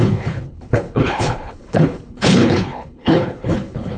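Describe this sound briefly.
Pry bar levering at the door of a small steel keypad safe, forcing it open.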